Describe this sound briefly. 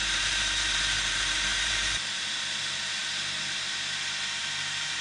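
LEGO electric motors spinning a propeller downforce fan and driving the train's wheels up a steep track.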